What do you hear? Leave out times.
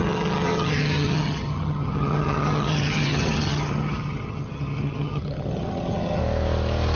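160cc automatic racing scooters running at high revs past a corner, one after another, each engine note rising as it approaches and falling away as it goes by.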